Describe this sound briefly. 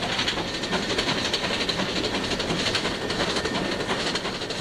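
Steam locomotive hauling a carriage past as it gathers speed, running loud and steady with wheel clatter.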